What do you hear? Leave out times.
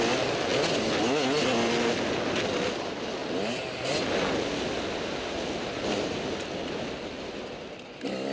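Motocross dirt bike engine revving hard as it is ridden, its pitch climbing and falling through the gears, with wind noise over the microphone.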